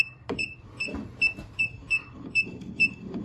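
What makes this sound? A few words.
breaker finder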